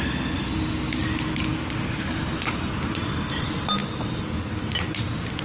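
Glass bottles clinking now and then as they are handled and searched through: a few short, sharp clicks at irregular moments over a steady low background.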